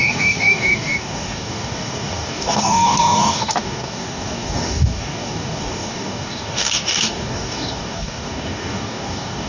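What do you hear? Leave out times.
Red-billed scythebill singing.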